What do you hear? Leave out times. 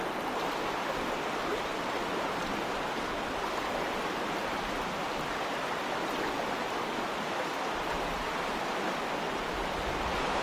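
Rocky river rushing over shallow rapids, a steady hiss of running water.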